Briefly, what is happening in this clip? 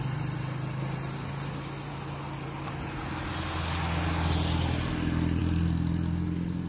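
Motor vehicles passing on a road, with three pass-bys swelling and fading.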